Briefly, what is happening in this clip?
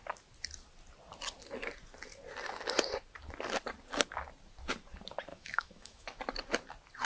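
Close-miked biting and chewing of fresh strawberries coated in chocolate whipped cream: a dense run of wet mouth clicks and squelches, with a few louder bites.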